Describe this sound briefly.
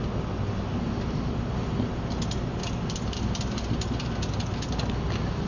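Steady low rumble of idling vehicle engines.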